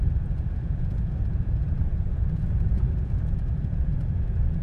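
Ford Escape driving on a dirt road, heard from inside the cabin: a steady low rumble of tyres and engine.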